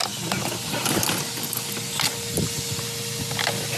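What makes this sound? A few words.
hand tools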